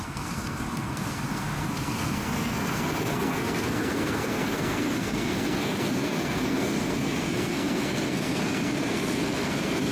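Steam-hauled narrow-gauge passenger train passing close by: the rolling rumble of its coaches' wheels on the rails grows louder over the first three seconds, then holds steady.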